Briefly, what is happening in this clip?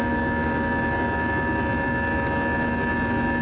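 Airbus A320 jet engines in flight heard from inside the cabin next to the wing: a steady roar with several steady whining tones riding on it.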